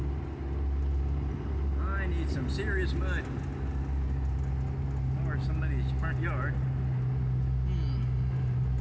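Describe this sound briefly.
Jeep engine running under way, heard from inside the cabin as a steady low drone.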